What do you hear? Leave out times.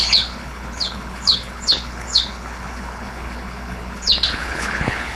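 A bird chirping.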